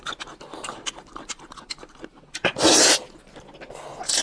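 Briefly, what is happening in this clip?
Close-miked eating sounds.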